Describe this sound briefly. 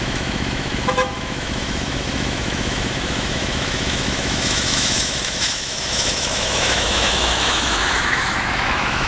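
Cars and an SUV driving past on a wet, slushy plowed road.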